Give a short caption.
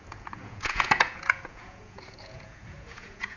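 Thin clear plastic soap molds being handled and set down on a marble counter.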